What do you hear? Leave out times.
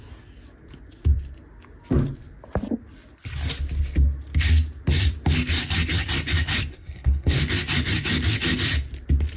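Stiff-bristled hand brush scrubbed back and forth over the bark of a small rowan log round, in several long runs of quick strokes, with a few knocks as the log is handled.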